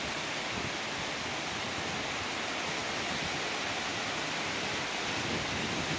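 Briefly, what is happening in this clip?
Heavy downpour falling on a flooded concrete yard and plastic plant pots: a dense, steady rush of rain splashing on the pavement.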